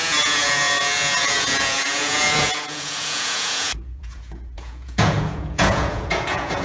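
Angle grinder with a cutting disc slicing through the sheet-steel skin of a garage door, running steadily under load for about three seconds and then winding down. A few separate knocks and scrapes follow as the cut is finished off.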